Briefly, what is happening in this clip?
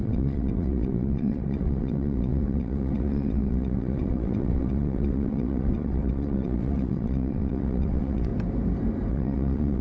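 Steady low rumble of road and engine noise heard from inside the cabin of a moving car.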